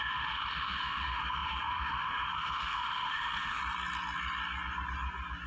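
Diesel engines of two large four-wheel-drive farm tractors working a field at a distance: a fast, even low pulsing under a steady hiss, easing off slightly near the end.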